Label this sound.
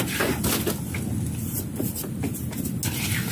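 bait kneading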